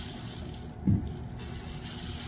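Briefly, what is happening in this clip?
Fine glitter shaken from a small jar onto a tumbler and paper, a soft steady hiss.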